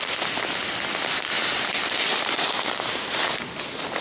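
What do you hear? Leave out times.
Thin plastic bag packed with cotton balls being pressed and squeezed by hand.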